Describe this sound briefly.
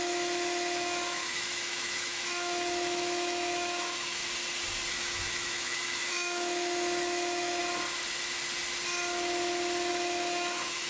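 Power-skiving (Scudding) machine cutting the teeth of a steel sprocket: a steady machining hiss over a constant hum.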